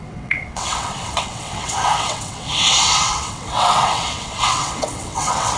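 A click, then heavy breathing and gasps played back from a phone voice recording, sounding thin and filtered. The breaths come in uneven swells, about one every second.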